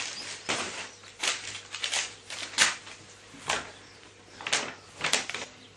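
Thin plastic shopping bag crinkling and rustling as clothes are pulled out of it and handled, in a string of short sharp crackles roughly once a second.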